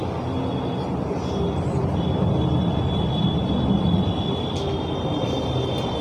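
Steady low rumbling background noise, slightly louder in the middle, with a faint high-pitched whine held steady through the second half.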